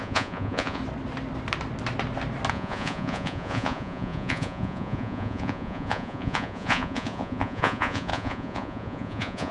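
Kraft paper cone crinkling and rustling in irregular crackles as it is handled and folded around an egg waffle, over a steady low hum.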